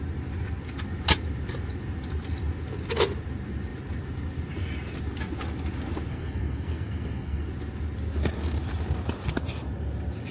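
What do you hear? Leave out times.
Steady low rumble of a car running.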